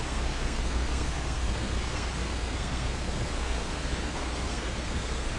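Steady background hiss with a low hum underneath: the recording's room tone and microphone noise, with no distinct event.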